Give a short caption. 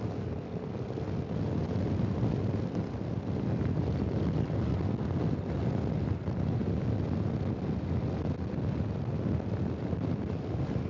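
Steady wind rush on the microphone over the engine and tyre noise of a motor scooter riding at steady speed.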